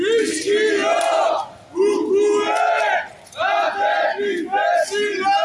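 A crowd of marchers chanting a protest slogan in unison, shouted in three loud rhythmic phrases with short breaks between them.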